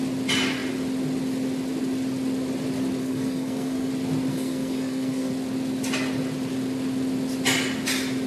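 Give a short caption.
A loud, steady hum at one low pitch.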